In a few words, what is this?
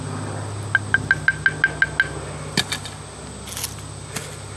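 wood tapping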